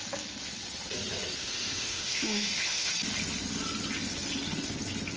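Hot oil sizzling with a steady hiss as deep-fried battered chicken is lifted out of the pan on a slotted spoon, the hiss briefly louder about two to three seconds in.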